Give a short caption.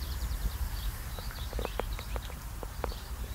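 Low wind rumble on the microphone over an open field.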